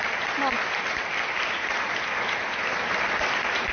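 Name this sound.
audience applause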